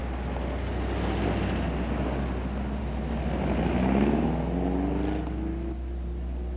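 Street traffic: cars pass with engine and tyre noise swelling twice, then one car's engine accelerates away, its pitch rising steadily. A steady low hum runs underneath.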